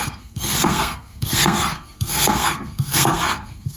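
Chef's knife cutting thin slices from a peeled Granny Smith apple on a wooden chopping board: each stroke is a short crisp slice ending in a knock of the blade on the board, about five in a steady rhythm a little under a second apart.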